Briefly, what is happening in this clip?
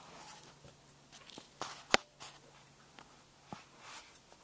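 An orange tabby cat and a Bouvier des Flandres play-wrestling on a rug: irregular scuffling, rustling of fur and paws and soft mouthing sounds.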